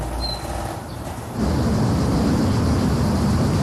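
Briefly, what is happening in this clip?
A quiet steady hum.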